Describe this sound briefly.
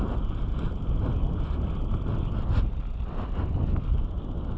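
Steady rumble of a Kona mountain bike rolling over a dirt road, heard through a helmet-mounted camera's microphone: tyre noise and wind on the mic.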